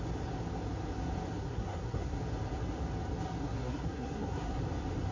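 Steady low hum and hiss of running workbench equipment and fans, unchanging throughout with no distinct events.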